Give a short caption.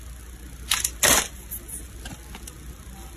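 A few faint clicks and light handling sounds from a baseball card and its waxed paper wrapper being handled.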